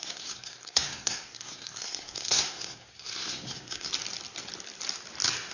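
Thin clear plastic bag crinkling and rustling as hands work open its knotted top, in irregular handling bursts with sharp crackles about half a second in, midway and near the end.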